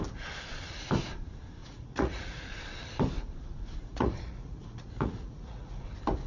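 Soft, short knocks about once a second, in time with a stone exercise: a rock is passed hand to hand under a raised knee while the lifted foot comes down on a wooden deck.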